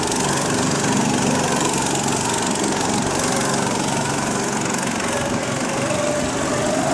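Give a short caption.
Go-kart engine running as the kart weaves through a cone slalom, its pitch rising and falling again and again as the driver accelerates and lifts off between the cones.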